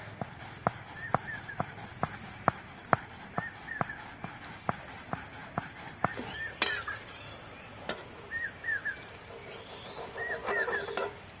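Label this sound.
bird, rolling pin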